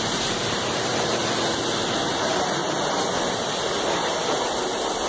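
Concrete boom pump truck's engine running steadily.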